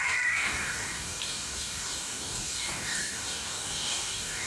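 A crow caws once at the start, then a run of faint, quick high bird chirps follows over quiet room tone, with a single light tap near the middle.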